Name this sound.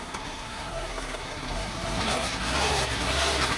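scooter engine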